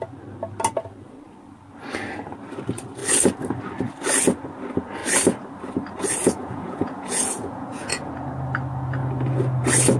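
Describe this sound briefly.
A Survivor Filter Pro hand-pump water filter being pumped.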